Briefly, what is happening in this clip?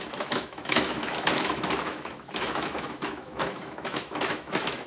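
Royal Canin dog food bag crinkling and crackling as a yellow Labrador puppy roots around inside it with its head, in irregular rustles and taps.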